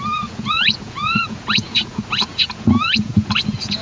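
Baby macaque crying: a rapid series of short, high-pitched calls, several a second, some arching up and down and some rising steeply. A soft low thump comes about three seconds in.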